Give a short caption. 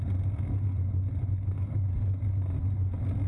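Steady, loud low rumble of wind and road vibration picked up by a camera mounted on a bicycle's seat post as the bike rolls along a paved path.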